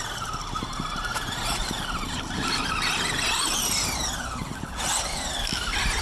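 An RC buggy's 15-turn brushed electric motor and gearbox whining, the pitch rising and falling as the buggy speeds up and slows down, with a few short harsher bursts partway through.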